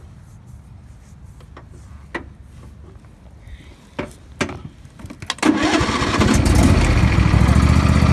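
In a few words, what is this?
lawn tractor engine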